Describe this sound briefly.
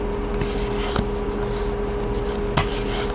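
Magic: The Gathering cards being flipped through by hand, with a few sharp snaps and flicks as cards slide off the stack.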